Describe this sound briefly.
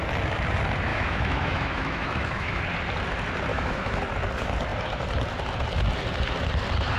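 HO-scale model train running on KATO Unitrack, heard up close from a camera riding on it: a steady rolling rumble of wheels on rail with motor whirr.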